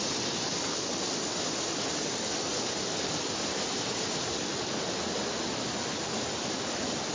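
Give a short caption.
Steady rush of a fast mountain river running over rocks.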